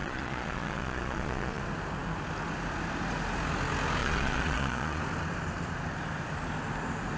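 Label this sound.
road traffic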